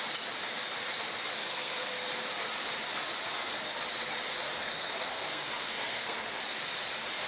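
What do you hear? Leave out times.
Billet continuous casting machine running: a steady loud hiss and drone of the casting line, with a steady high-pitched tone through it and no breaks or impacts.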